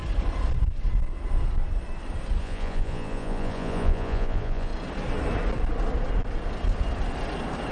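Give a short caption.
Boeing 737 jet airliner's engines on the landing rollout, just after touchdown.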